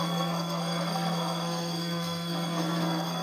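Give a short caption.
Small CNC milling machine's spindle running.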